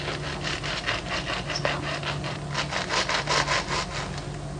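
Kitchen knife sawing back and forth through a crisp, pan-toasted garlic cheese bread sandwich, the crust crunching and scraping with each quick stroke, about five a second. The strokes grow louder in the second half and stop shortly before the end.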